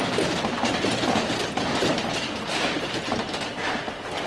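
Steel frame of a fairground ride clanking and squeaking during assembly, with irregular metal knocks and a few short squeals.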